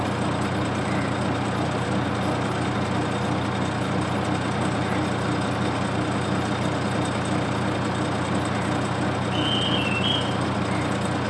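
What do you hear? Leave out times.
A heavy vehicle's engine running steadily, a low even hum that does not change.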